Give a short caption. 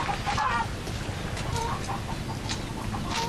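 Chickens clucking: a handful of short calls scattered through, over a steady outdoor background hiss.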